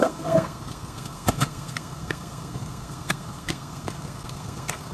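Chopped shallots and green chillies tipped into a glass bowl of thick sauce and then stirred with a spoon: a soft rustle at the start, then a few light, scattered clicks of the spoon against the glass.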